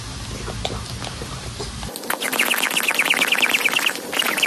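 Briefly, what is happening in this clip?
A small air pump inflating a baby's inflatable swim neck ring through its valve.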